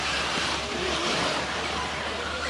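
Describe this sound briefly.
Electric 1/8-scale RC buggies racing on a dirt track: their motors whine, rising and falling in pitch as they speed up and slow down, over a steady hiss.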